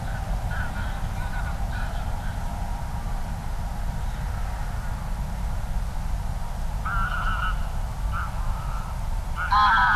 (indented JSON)
{
  "title": "Moorlinse, Berlin Buch - near the pond, ambience",
  "date": "2020-12-24 02:19:00",
  "description": "02:19 Moorlinse, Berlin Buch",
  "latitude": "52.64",
  "longitude": "13.49",
  "altitude": "50",
  "timezone": "Europe/Berlin"
}